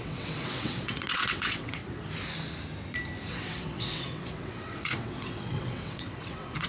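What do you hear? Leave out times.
Hard, dry chunks of butter gray clay clicking against a ceramic plate and a glass bowl as they are handled and dropped into water.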